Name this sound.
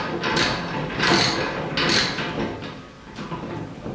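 ratchet wrench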